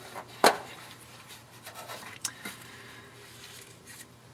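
Plastic wiring connector of the downstream oxygen sensor being unclipped: one sharp click under a second in, then two fainter clicks a little after two seconds in, with light rubbing of gloved hands on the harness.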